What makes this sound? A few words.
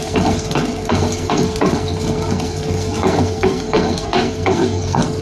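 frying onions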